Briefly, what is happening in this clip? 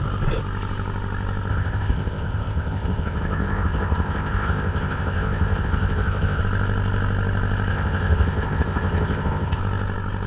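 An engine on a diving boat running at a steady speed: a constant low drone.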